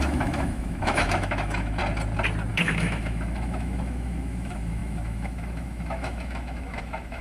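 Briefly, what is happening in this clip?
CAT 426F2 backhoe loader's diesel engine running steadily as the machine moves off.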